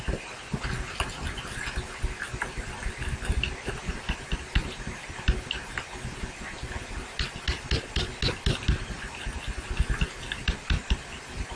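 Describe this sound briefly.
Pen stylus tapping and clicking against a drawing surface in short irregular strokes.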